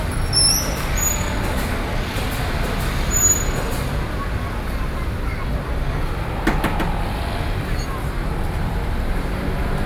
Lianyun St., Zhongzheng Dist., Taipei City - Around the corner